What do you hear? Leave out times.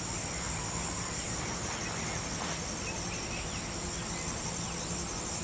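Steady chorus of insects, a continuous high trill.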